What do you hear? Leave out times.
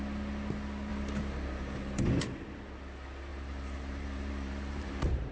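Jeep Cherokee's 3.2-liter Pentastar V6 idling steadily.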